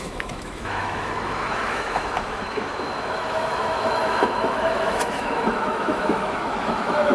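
Low-floor electric tram approaching and passing close by, growing louder from about half a second in. It carries a steady whine and light clicking of wheels on the track.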